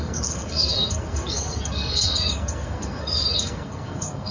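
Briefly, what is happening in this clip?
Small songbirds chirping continuously.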